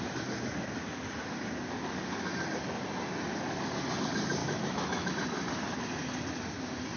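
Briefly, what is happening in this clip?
Union Pacific freight train's cars rolling past: a steady rumble of steel wheels on rail with a clickety-clack over the rail joints, swelling and easing a little as the cars go by.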